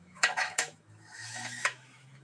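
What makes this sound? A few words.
transmission parts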